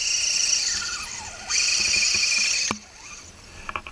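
High-pitched whine from a radio-controlled scale crawler truck's electric motor and gearbox, driving its wheels through loose dirt. The whine sags and falls in pitch as the throttle eases, comes back louder, and then cuts off suddenly with a click.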